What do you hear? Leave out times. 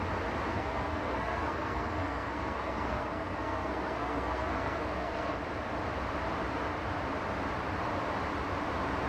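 Cabin noise of an MTR M-Train electric multiple unit running through a tunnel: a constant rumble of wheels on rail with a steady hum, holding the same pitch and level throughout.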